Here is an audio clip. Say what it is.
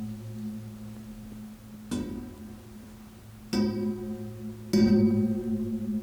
Sound effects > Human sounds and actions
Impact sound of a metal pipe, resonant metallic tone.
clang, foley, hit, industrial, metal, pipe, resonance, strike